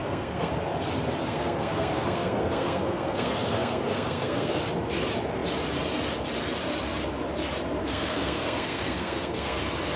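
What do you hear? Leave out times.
Gravity-feed paint spray gun hissing as compressed air atomises paint onto a car body, the hiss cutting out briefly several times as the trigger is released, over a steady low rumble.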